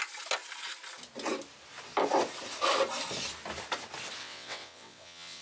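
Pine frame pieces handled and shifted on a plywood workbench: a few sharp clicks, then a run of short wooden knocks and rubbing as the boards are moved and set down.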